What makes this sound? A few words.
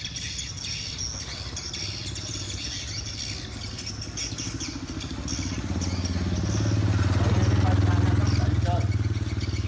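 motorbike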